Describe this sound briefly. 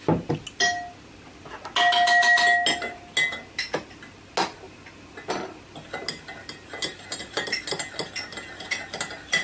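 Metal teaspoon stirring coffee in enamel mugs, with many small quick clinks against the mug.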